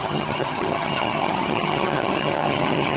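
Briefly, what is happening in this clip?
Heavy truck with a low-loader trailer running and manoeuvring at low speed.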